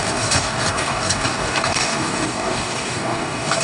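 Forks clicking against a metal sheet pan while biscuits are broken apart: one sharp clink about one and a half seconds in and a few quicker taps near the end, over a faint steady hum.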